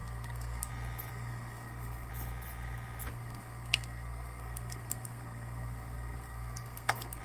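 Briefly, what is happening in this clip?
Clear acrylic case panels clicking and tapping as they are handled and hooked together, a few sharp clicks scattered through, over a steady low hum.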